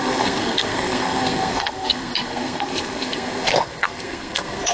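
Small screwdriver clicking and tapping against a hair clipper's circuit board and plastic housing as the board screws are driven in: a scatter of sharp clicks, the loudest about one and a half and three and a half seconds in, over a steady faint hum.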